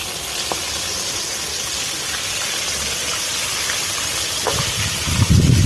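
Flour-coated chicken pieces deep-frying in hot oil in a wok, a steady crackling sizzle. Near the end a slotted spoon stirs the pieces, adding louder low knocking and rumbling.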